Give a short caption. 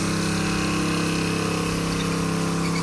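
Chevrolet El Camino doing a burnout.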